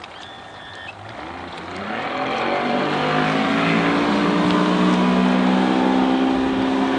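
Mariner 60 hp BigFoot two-stroke outboard opening up as the boat accelerates: quiet at first, the engine note climbs in pitch over about two seconds, then holds steady and loud at speed.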